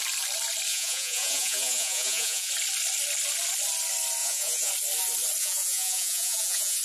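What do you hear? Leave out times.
Water running steadily from a tap, a loud even hiss, with fish being washed and cleaned under it.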